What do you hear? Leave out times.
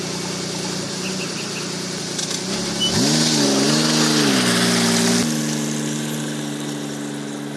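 Pickup truck engine running steadily.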